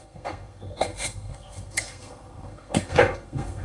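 Light clinks and knocks of a blender cup against a ceramic mixing bowl as blended mango purée is poured and scraped out into it. The strongest knocks come about three seconds in.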